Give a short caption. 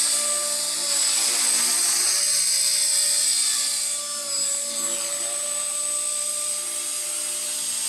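Blade 450X electric RC helicopter flying 3D manoeuvres: a steady whine from its motor and rotor blades. The pitch and loudness rise and fall as the helicopter swoops and changes direction, with brief dips in pitch now and then.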